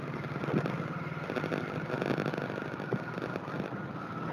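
Steady background noise with a faint, steady high whine, picked up through an open microphone on a video call.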